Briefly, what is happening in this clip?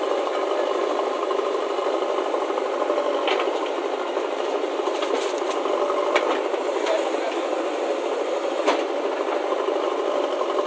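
Diesel engines of a JCB backhoe loader and a Massey Ferguson tractor running steadily with a mechanical clatter, while the loader works, broken by a few brief sharp knocks.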